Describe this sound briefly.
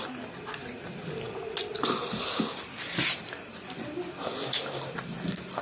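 A child chewing rice and meat curry with mouth sounds, wet lip smacks and sharp clicks scattered irregularly throughout.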